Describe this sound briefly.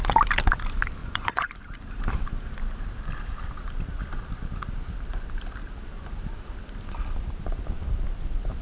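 Lake water sloshing, gurgling and splashing against a camera riding at the waterline of a kayak, with sharp splashes scattered through.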